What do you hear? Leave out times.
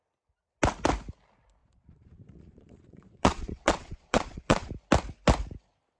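Pistol shots.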